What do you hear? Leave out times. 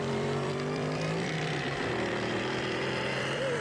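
Two supercharged V8 sports cars, a Mustang SVT Cobra and a Jaguar F-type, accelerating hard side by side.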